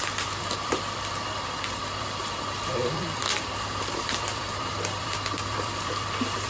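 Packaging being handled while headphones are unboxed: scattered light clicks and rustles, over a steady low room hum.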